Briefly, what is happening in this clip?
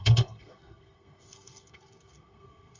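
Bench handling sounds during circuit-board soldering work.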